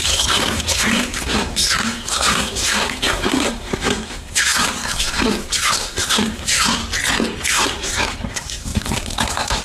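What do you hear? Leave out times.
A person biting into and chewing hard frozen crushed ice: a dense, continuous run of sharp cracks and crunches.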